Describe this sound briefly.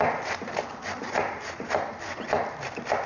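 Chef's knife finely shredding a wedge of cabbage on a plastic cutting board.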